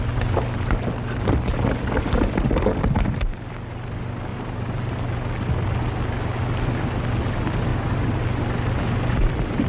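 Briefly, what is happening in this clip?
A group of horses galloping.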